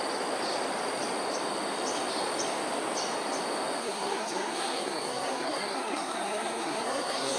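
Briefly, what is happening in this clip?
Steady outdoor ambience: a continuous high-pitched insect drone over an even background hiss, with many short high chirps scattered through it and a few faint clicks.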